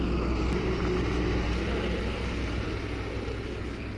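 A large truck's engine running with a steady low drone as the truck moves along the road.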